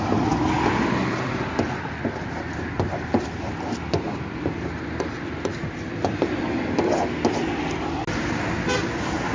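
Street traffic running, with a car horn tooting, and scattered short clicks and taps close by.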